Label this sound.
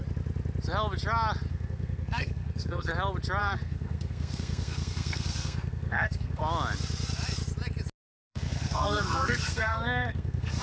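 buggy engine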